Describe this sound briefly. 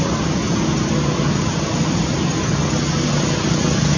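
Steady outdoor background noise with a low, even hum, like distant road traffic.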